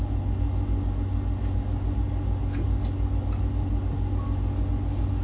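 A machine running steadily: a low rumble with a fast, even pulse, under a constant hum.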